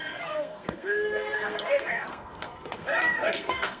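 A single sharp smack about a second in, as a pitched baseball reaches the plate, then several spectators shouting and calling out to the batter.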